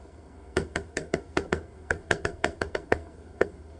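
Chalk writing on a chalkboard: a quick, uneven run of about a dozen sharp taps as the characters are stroked out, starting just under a second in and stopping shortly before the end.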